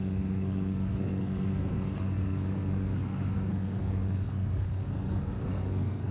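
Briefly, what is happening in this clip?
Single-engine light aircraft's piston engine and propeller coming up to full power for a touch-and-go takeoff.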